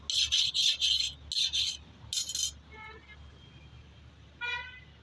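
Harsh metal-on-metal scraping as a hot forged steel blade is worked on a block anvil: five short strokes in quick succession, then two brief high-pitched squeaks.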